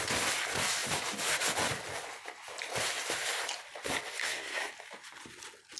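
Paper rustling and crinkling as it is handled and crumpled close to the microphone, a dense run of crackles for about four seconds, then quieter.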